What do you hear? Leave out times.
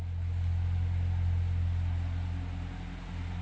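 Holden Statesman WH II's engine idling steadily through a 2.5-inch RedBack cat-back exhaust with the rear muffler deleted, a low steady drone.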